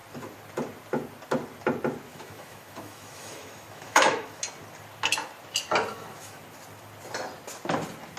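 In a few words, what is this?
arbor press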